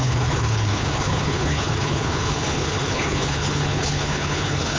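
Gatwick Airport's automated inter-terminal shuttle train slowing as it pulls into the station: its low drive hum falls in pitch in the first second, then settles into a steady low hum.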